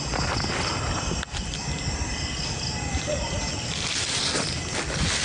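Night insects trilling steadily in several high, unbroken tones, over low rumbling handling noise. About three and a half seconds in, a loud rustling hiss rises and covers them.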